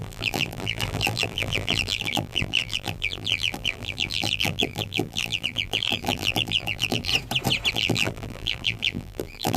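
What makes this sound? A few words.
chicken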